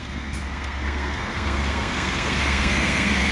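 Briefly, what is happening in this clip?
Inside the cabin of a MAN Lion's City 12 EfficientHybrid city bus on the move: a steady low drone from its 9-litre diesel mild-hybrid drivetrain.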